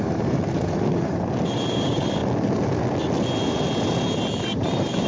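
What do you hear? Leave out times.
Yamaha R15 V3's single-cylinder engine running under way through town traffic, heard from the rider's seat, with steady road and traffic noise.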